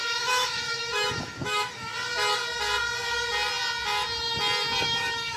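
Several vehicle horns of a passing motorcade honking together in long, overlapping blasts that start and stop at different times.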